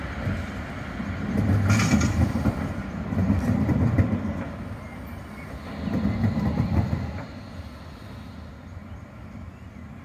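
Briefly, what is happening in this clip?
Articulated tram running across a track junction, rumbling and thudding in several heavy swells as its wheels pass over the points and crossings.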